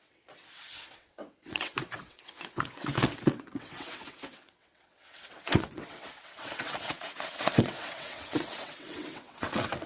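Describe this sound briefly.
Crinkling and rustling of packaging handled by hand.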